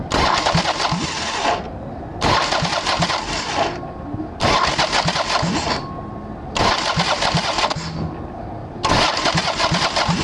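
A Spike high-torque starter on a Harley Electra Glide cranks the engine over five times in short bursts of about a second and a half, each beginning with a sharp clunk as it engages. The primary cover is off, so its pinion drives the clutch-basket ring gear in the open.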